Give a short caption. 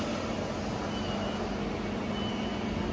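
Steady machinery hum and noise of a metalworking factory hall, even and unchanging, with a constant low hum and faint high tones above it.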